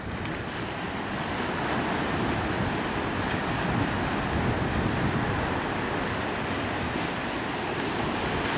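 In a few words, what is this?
ocean surf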